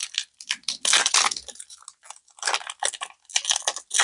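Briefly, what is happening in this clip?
Foil wrapper of a Donruss football trading-card pack crinkling and tearing in several short bursts as it is worked open. The wrapper is hard to tear open.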